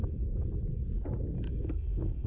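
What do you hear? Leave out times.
Wind buffeting the microphone of a cyclocross racer's camera at race speed, with scattered clicks and rattles from the bike over rough ground.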